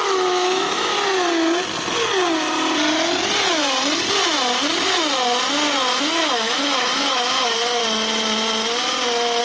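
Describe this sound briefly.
Corded electric drill running as it bores into old wood.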